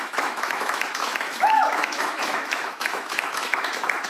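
A small group of people clapping steadily. About one and a half seconds in, a brief high note rises and falls over the clapping.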